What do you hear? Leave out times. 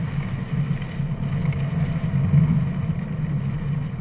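Steady low rumble of air rushing past a glider-mounted action camera as a hang glider flies, with an occasional faint tick.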